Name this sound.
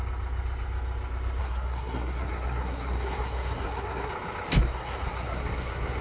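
locomotive engine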